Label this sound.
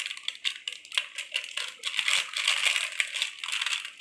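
plastic packet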